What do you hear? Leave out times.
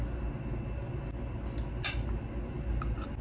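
Metal cutlery clinking and scraping on a ceramic breakfast plate and cup while eating.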